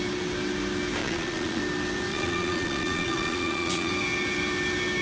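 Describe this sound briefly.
A CNC router's 6 kW HSD spindle running at speed and cutting particle board: a steady whine of several tones over the hiss of the cut.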